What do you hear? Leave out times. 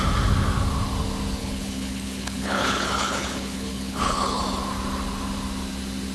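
A man breathing slowly and deeply close to the microphone, a few long breaths in and out.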